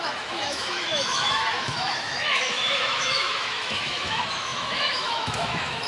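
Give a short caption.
Indoor volleyball play in a large echoing gym: players and spectators shouting and calling out, with repeated sharp smacks of the ball being hit and landing.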